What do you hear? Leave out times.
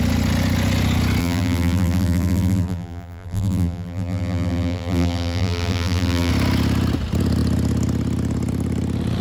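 Harley-Davidson XLCH Sportster's V-twin engine running loud and being revved, its note dropping away briefly a few times before picking up again.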